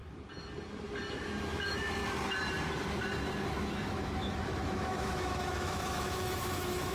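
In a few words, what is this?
freight train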